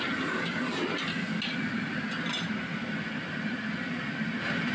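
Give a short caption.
Steady rush of a gas wok burner, with crabs in chili sauce sizzling in the wok as they are stirred with a metal ladle.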